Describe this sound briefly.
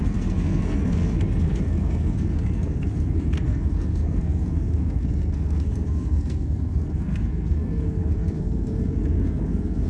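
Jet airliner heard from inside the cabin while rolling fast along the runway.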